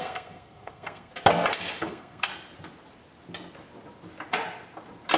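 Plastic push-pin clips snapping out of a 1998 Volkswagen Beetle's metal inner door panel as the wiring harness is pulled free: a series of sharp clicks and clattering knocks, about half a dozen, the loudest about a second in.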